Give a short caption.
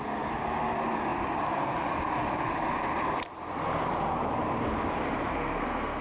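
A car passing on the street.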